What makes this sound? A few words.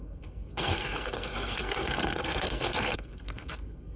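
plastic bag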